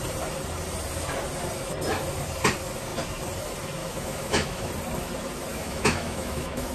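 Compressed-air paint spray gun hissing steadily as it sprays paint, with several short, louder spurts every second or two.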